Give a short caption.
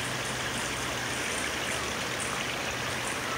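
Steady running water, a stream or trickle, with a faint low hum underneath.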